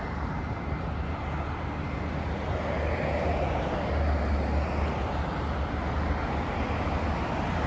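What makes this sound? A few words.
road traffic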